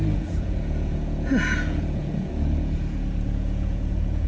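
Steady low rumble of a car, heard from inside the cabin. A short breathy sound comes about one and a half seconds in.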